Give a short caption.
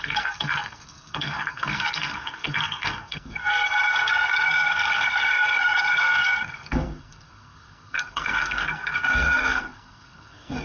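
Almonds and hazelnuts being toasted in a nonstick frying pan on a gas burner, stirred with a wooden spatula: nuts rattling and scraping against the pan, which gives a ringing metallic tone.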